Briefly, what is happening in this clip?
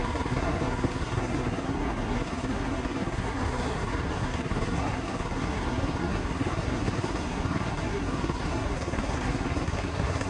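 Wheel Horse garden tractor's small engine running steadily at close range, a loud constant drone with fast low firing pulses.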